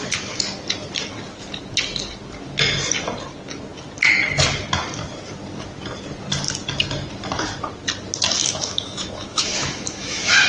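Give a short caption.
A person chewing and eating rice and sautéed bottle gourd with chicken by hand, close to the microphone: irregular short clicks and mouth noises, a few of them louder, with no steady rhythm.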